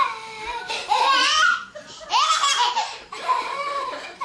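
A toddler laughing in high-pitched squeals, loudest in two bursts about a second in and about two and a half seconds in.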